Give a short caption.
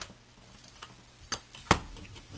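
Clicks and light metallic clatter of a car stereo's sheet-metal casing and plastic parts being handled and pried apart by hand.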